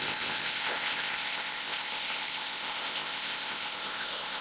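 Sausage links frying in a nonstick pan: a steady, even sizzle of hot fat.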